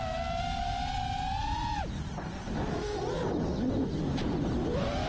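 iFlight Nazgul 5 FPV quadcopter's brushless motors and propellers whining at a steady high pitch, then dropping away sharply about one and a half seconds in as the throttle comes off; after that the pitch swoops up and down with the throttle.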